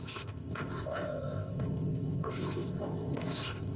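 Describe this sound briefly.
A spoon scrapes grated cassava out of a plastic bowl into a pot of boiling brown-sugar syrup, with several sharp clicks of the utensil against the bowl. Under it runs the steady bubbling hiss of the syrup on the boil.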